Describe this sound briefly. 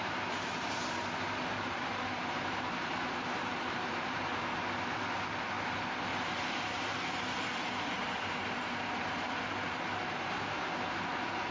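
Locomotive running steadily nearby at night, a continuous noise with several held tones.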